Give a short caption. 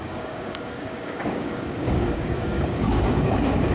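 Meitetsu 5000 series electric train pulling out and passing close by. Its traction motor whine rises in pitch as it gathers speed, and its wheels click over the rail joints.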